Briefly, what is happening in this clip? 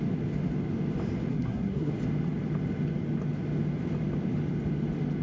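Cabin noise of a jet airliner taxiing: the turbofan engines' steady hum with a rush of air.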